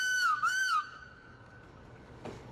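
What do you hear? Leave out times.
Whistle of a CFR 060-DA (LDE2100) diesel-electric locomotive, which is known for its whistle.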